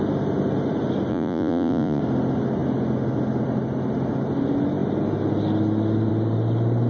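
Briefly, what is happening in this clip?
Car engine and road noise heard from inside a moving car: a steady low engine hum with tyre rumble.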